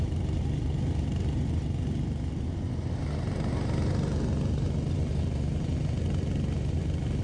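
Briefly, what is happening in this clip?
Small engine on a sugarcane juice machine running steadily, turning the crushing rollers as cane stalks are fed through.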